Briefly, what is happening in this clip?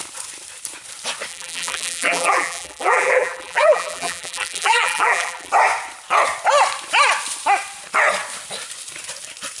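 Entlebucher Mountain Dogs barking in play, short barks in quick runs.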